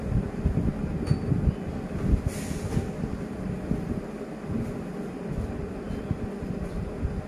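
Steady low rumbling background noise with a few faint clicks, and no speech.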